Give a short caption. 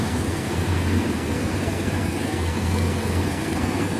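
Diesel engine of a Manitou backhoe loader running steadily as the machine moves.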